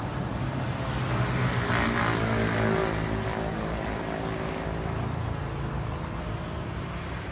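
Road traffic: a motor vehicle's engine passes close by, growing loudest about one and a half to two and a half seconds in and then easing off, over a steady background of traffic noise.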